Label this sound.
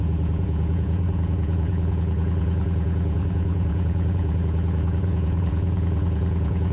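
car exhaust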